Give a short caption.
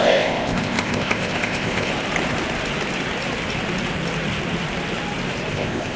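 Theatre audience applauding and cheering.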